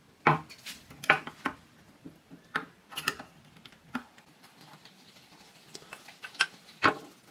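Sharp metallic clicks and taps from a small paint tin being handled and its press-on lid pried off, about nine separate knocks scattered over several seconds.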